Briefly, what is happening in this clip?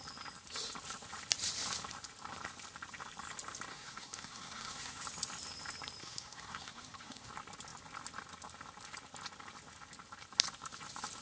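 Water boiling in a small metal pot set on campfire embers, bubbling steadily, with a few sharp pops from the fire.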